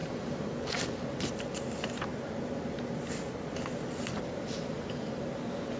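Light handling of a paper instruction sheet: a few soft crackles and rustles, the sharpest about half a second in, over a faint steady hum.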